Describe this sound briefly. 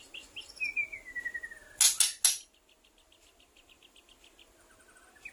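A female white-rumped shama calls with scattered short chirps and twittering notes.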